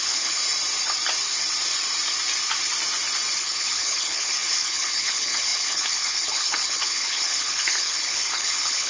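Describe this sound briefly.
Bathroom faucet running steadily into a sink, a steady hiss of falling water, with a few faint clicks and splashes as soapy hands are rubbed together under the stream.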